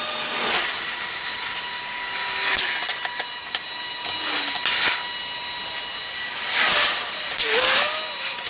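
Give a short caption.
Hand tools at work: scattered sharp knocks and clicks, with short rasping strokes, over a steady faint hum.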